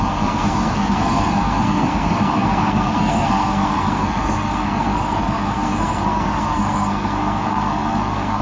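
Hotpoint WMFUG 942 washing machine's drain pump running with a steady hum and water rushing through it at the end of the main wash, then cutting off suddenly.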